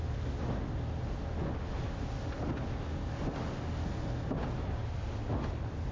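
Tiller-steered outboard motor driving a small aluminium boat at full throttle, with wind buffeting the microphone and the hull thudding and splashing through small waves about once a second.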